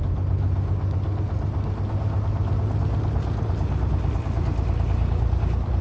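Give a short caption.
Vintage bus driving at road speed: a steady, heavy low rumble of its engine mixed with road and wind noise.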